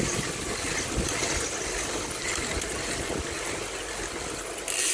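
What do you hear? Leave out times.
Bicycle ridden along a paved path, heard from the bike: a steady low rumble of tyres and wind with light rattling clicks.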